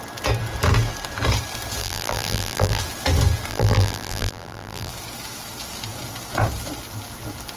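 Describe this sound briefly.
Garlic and aromatics sizzling in a stainless steel frying pan, with scattered taps and scrapes of a utensil stirring against the pan.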